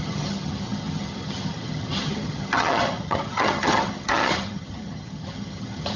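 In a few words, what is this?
dishes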